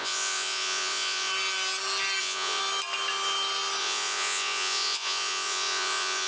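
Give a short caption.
Thickness planer on a combination woodworking machine running steadily while planing wooden boards. Its cutterhead gives a steady whine over the noise of shavings being cut.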